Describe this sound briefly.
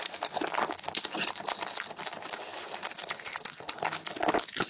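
Close-miked chewing and mouth sounds of someone eating soft chocolate crepe cake with cream: a dense run of small clicks and smacks.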